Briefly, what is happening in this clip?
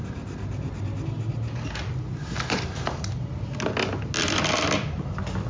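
Pencil scratching lightly on paper as the girl's overalls are shaded green.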